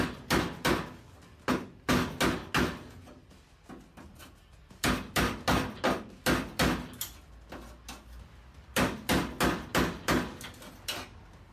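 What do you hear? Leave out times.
A hammer driving a chisel into the steel seam of a classic Mini's boot floor lip, metal striking metal, to split the remains of the rear valance from the boot floor skin.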